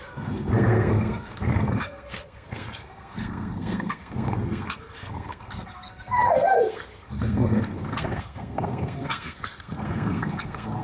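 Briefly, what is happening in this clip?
Dogs growling in repeated bursts while playing tug-of-war over a rope toy, with a few short high cries that fall in pitch.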